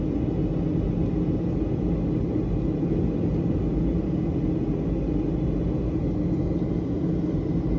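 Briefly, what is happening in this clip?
Steady vehicle rumble with a constant low hum running through it.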